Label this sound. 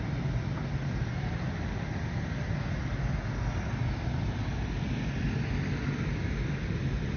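ambient rumble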